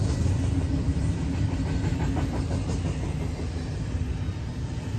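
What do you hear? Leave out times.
Double-stack container well cars of a Union Pacific freight train rolling past at speed: a steady low rumble of steel wheels on rail, with repeated clicks as the wheels cross the rail joints.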